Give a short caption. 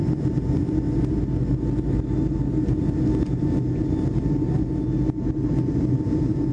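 Steady jet airliner cabin noise: engine drone and rushing air heard from inside the passenger cabin, with a faint steady whine above it.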